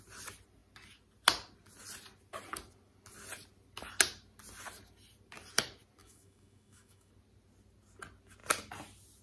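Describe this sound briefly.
A deck of tarot cards being shuffled by hand.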